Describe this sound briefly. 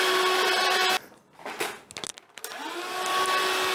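Cordless stick vacuum cleaner running from a wired-in hobby lithium battery, its motor giving a loud steady whine over a rush of suction while going over carpet.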